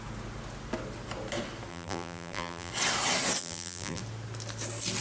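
A few light clicks, then rubbing and scraping strokes about three seconds in, as the edge of a freshly drilled half-inch hole in a canoe's end cap is cleaned up by hand.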